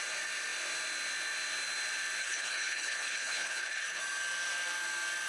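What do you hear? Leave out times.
Live milling spindle of a Hwacheon C1 CNC turning center cutting 6061 aluminium under coolant: a steady high machining whine over the hiss of coolant and chips.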